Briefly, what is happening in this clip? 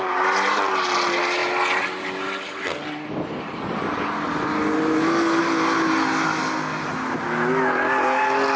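Performance car engines running hard on a race circuit, their notes rising and falling as the cars accelerate and lift through the corners.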